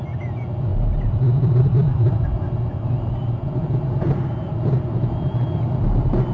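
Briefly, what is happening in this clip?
Bald eagle calling.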